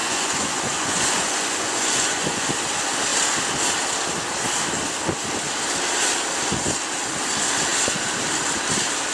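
Outdoor wind buffeting the microphone with low thumps, over the steady wash of small waves breaking in shallow surf.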